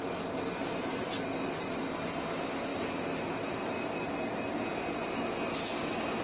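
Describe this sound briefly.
Three Pacific National 90 class diesel-electric locomotives hauling a loaded coal train pass at about 10 km/h, their engines running with a steady drone and a thin high whine. A few sharp clicks come from the wheels on the rail.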